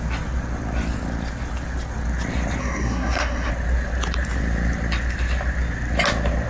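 A few soft clicks and taps, about three, of a cat's paw against a plastic ball-track tower toy, over a low steady hum.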